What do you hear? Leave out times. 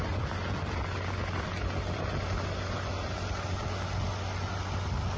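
Motorcycle at road speed: the engine runs steadily under heavy wind noise on the microphone.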